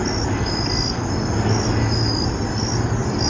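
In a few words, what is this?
cricket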